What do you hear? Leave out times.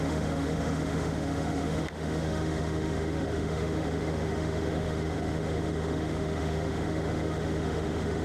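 Single-engine light aircraft's piston engine and propeller droning steadily in cruise flight.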